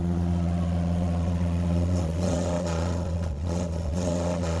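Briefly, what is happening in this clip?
Old dually pickup truck under way, its engine and exhaust running loud with tyre noise.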